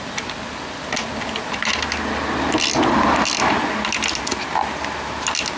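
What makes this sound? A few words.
ratchet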